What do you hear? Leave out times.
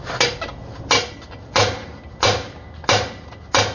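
Hammer blows on a bearing-race driver, driving a bearing race into the bore of an AAM 11.5 rear axle housing: one strike, a short pause.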